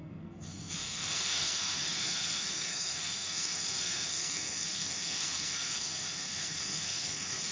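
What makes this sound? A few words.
tire valve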